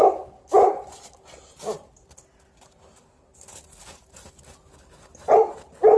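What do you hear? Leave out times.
A dog barking: about nine short barks in bursts of one to three.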